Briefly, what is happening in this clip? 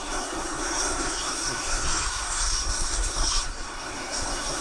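Dremel-type rotary tool with a small cutting disc whining as it grinds through a steel hose-clamp band.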